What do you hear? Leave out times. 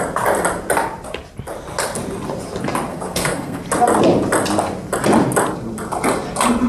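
Table tennis rally: the ball clicking back and forth off rackets and the table in a quick, uneven run of sharp hits.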